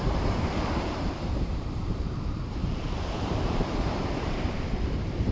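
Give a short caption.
Small surf breaking and washing up a sandy beach.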